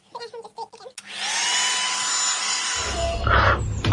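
Revlon One-Step hair dryer brush running faintly: its motor whine rises and then holds over the blowing hiss from about a second in, and stops about three seconds in.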